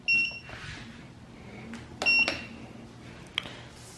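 Best Choice Products treadmill console beeping through its start countdown: two short high beeps about two seconds apart. A faint low hum comes in between them as the belt motor starts, and there is a single click near the end.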